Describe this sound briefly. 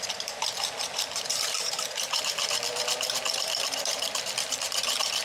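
Wire balloon whisk beating a thin cake batter in a mixing bowl: rapid clicking of the wires against the bowl with wet slapping, growing faster and louder.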